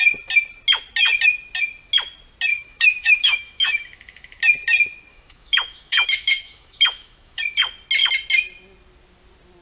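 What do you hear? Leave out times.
White-naped jay (gralha-cancã) calling.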